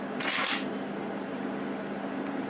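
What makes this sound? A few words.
Lego bricks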